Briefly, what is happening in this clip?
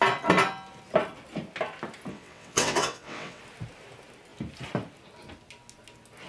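Iron hearth tool scraping and raking hot coals and ash across a stone hearth, with clanks and knocks of iron cookware and tools.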